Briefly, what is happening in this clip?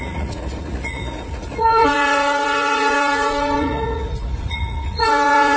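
Diesel locomotive's multi-chime air horn sounding a steady chord.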